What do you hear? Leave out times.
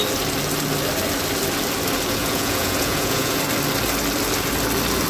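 Chicken sukka simmering in its tomato masala in a pan, a steady sizzle.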